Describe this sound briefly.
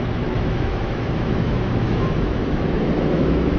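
Wind rushing over the microphone of a bicycle-mounted camera while riding, with city traffic noise around it: a steady, loud rush with a deep rumble.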